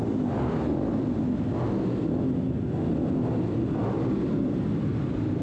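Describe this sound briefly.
Motorcycle engine running at a steady speed while riding.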